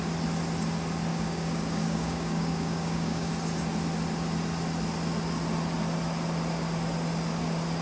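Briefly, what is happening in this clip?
Okuma Spaceturn LB3000-EXMYC CNC lathe running with a steady, even hum, one constant low tone over a background hiss.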